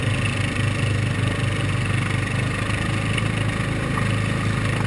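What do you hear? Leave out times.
ATV engine running steadily at low throttle as the quad wades through a muddy, water-covered trail.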